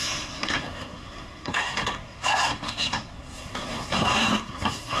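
PEX plastic water tubing scraping and rubbing against wood as it is pushed up through a tight hole, in several short rasping bursts with a few sharp clicks.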